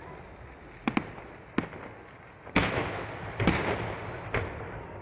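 Aerial fireworks shells bursting overhead: about six sharp bangs, a close pair about a second in, the loudest just before the middle with a long fading echo after it.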